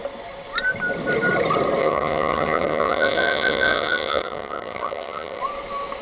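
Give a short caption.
Underwater sound from a diving camera.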